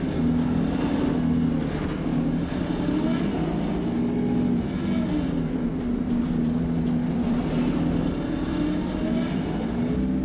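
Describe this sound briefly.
Interior of an Alexander Dennis Enviro200 MMC single-deck bus on the move, its diesel engine and Allison automatic gearbox running with the engine pitch stepping through gear changes.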